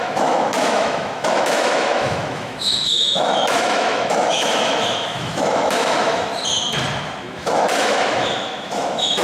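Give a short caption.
Racketball rally on a squash court.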